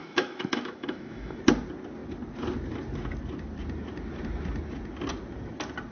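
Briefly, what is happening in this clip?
Hand screwdriver clicking and tapping on screws as they are backed out of a microwave's control-panel board assembly.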